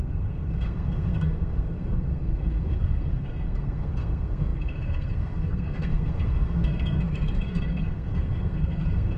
afsluitdijk: parking - the city, the country & me: vibrating fence
stormy weather, vibrating fence
the city, the country & me: july 30, 2015